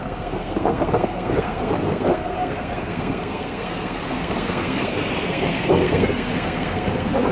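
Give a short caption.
Soviet-built M62 diesel locomotive idling at a standstill with a steady whine from its two-stroke V12 diesel.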